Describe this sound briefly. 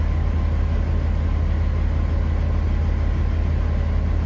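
Steady low rumble of an idling semi-truck diesel engine while diesel is pumped through the nozzle into the tank.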